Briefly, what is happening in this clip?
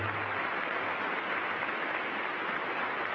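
Audience applauding steadily, a dense clapping with no voices over it.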